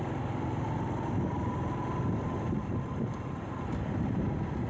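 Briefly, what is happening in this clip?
Motorbike engine running while riding, with road and wind noise.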